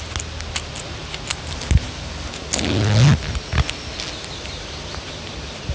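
Hands handling wool trousers and their leg pocket as a phone is slid in: a scatter of small sharp clicks and taps, with a short fabric rustle about two and a half seconds in.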